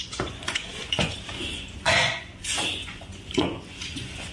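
Stainless-steel serving spoon clinking and scraping against steel bowls and plates as food is served, with a string of sharp clinks, a longer scrape about two seconds in, and the loudest clink about three and a half seconds in.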